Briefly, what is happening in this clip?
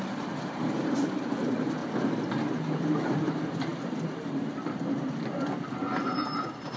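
Class 14 diesel-hydraulic shunter's Paxman V6 engine working steadily as it hauls a short train of wagons past, the wagons' wheels clattering on the rails.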